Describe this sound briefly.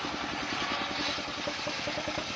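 An engine-driven table circular saw running steadily while its large blade rips through mahogany.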